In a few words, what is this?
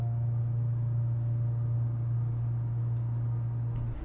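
machine hum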